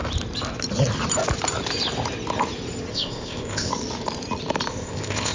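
A dog mouthing and nosing a plastic Easter egg, with scattered light clicks and taps.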